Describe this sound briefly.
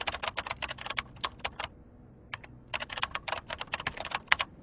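Fast typing on a computer keyboard.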